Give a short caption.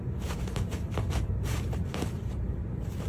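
Brown paper napkins crinkling and tearing in irregular bursts as a cat pounces on them and claws at them, over a low steady hum.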